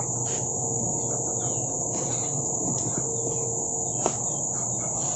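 Insects shrilling in a steady high-pitched drone, with faint bird chirps and two sharp clicks, one at the very start and one about four seconds in.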